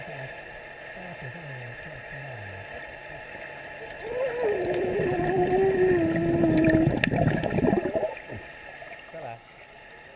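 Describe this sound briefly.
Pool water heard from underwater through a camera housing: gurgling and sloshing with bursts of bubbles and splashing.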